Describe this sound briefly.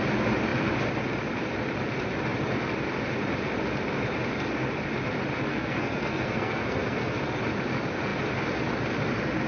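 Regional passenger train running steadily between stations, heard from inside the carriage: a continuous rumble of wheels on the track with a steady low hum.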